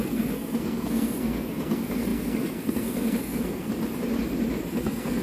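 Taiwan Railway EMU3000 twelve-car electric multiple-unit express train passing at speed close by: steady, loud running noise of wheels on rails, with a faint high tone that comes and goes.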